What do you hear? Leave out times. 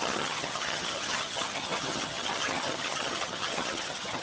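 Hailstorm: hailstones pelting the ground, a dense, steady clatter of countless small impacts mixed with the rush of rain.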